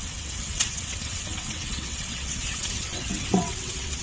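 Masala of onion, ginger-garlic, chilli and cumin paste frying in oil in a pan, a steady faint sizzle. A sharp tap comes a little under a second in, and a brief pitched sound about three and a half seconds in.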